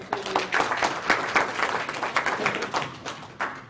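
Audience applauding: many hands clapping at once, dying away shortly before the end.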